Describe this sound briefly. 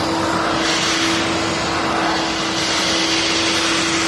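Vacuum cleaner running steadily with a constant hum.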